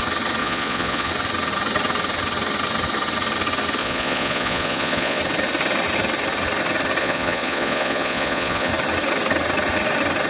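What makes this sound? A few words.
CNC mill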